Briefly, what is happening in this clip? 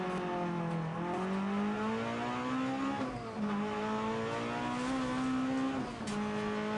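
Toyota Corolla T-Sport's engine heard from inside the cabin while it is driven hard. The engine pitch climbs steadily and drops at each gear change or lift for a corner, several times over, with steadier stretches between.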